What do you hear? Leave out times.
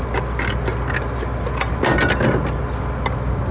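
Natural slates clinking and tapping as round-cut slates are handled and fitted onto a chimney, a scatter of sharp clicks, some with a short ring.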